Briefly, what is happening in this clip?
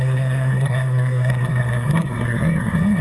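Motorcycle engine running at track speed with a rider and passenger aboard.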